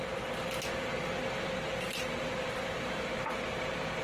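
Kitchen shears snipping through a raw chicken wing: a few short, sharp clicks, the loudest about three seconds in, over the steady hum of an air fryer's fan as it preheats.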